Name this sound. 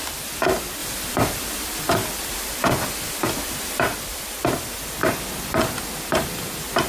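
clicks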